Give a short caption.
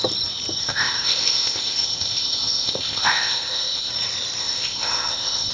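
Steady high chorus of night insects chirping without a break, with chewing and small clicks of eating over it.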